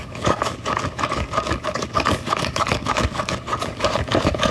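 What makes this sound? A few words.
paper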